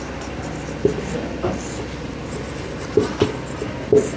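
Marker pen writing on a whiteboard: short strokes and taps of the felt tip. A few come singly, then several follow in quicker succession in the last second and a half.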